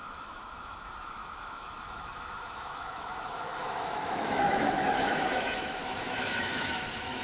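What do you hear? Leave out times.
Swiss SBB electric passenger train approaching and passing close by.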